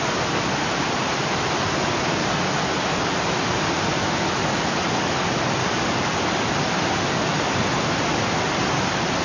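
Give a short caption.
A huge waterfall's loud, steady rush of falling water.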